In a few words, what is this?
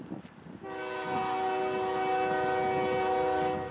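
train horn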